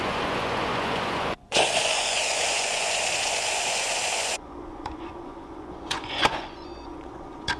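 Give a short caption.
Heavy rain falling steadily.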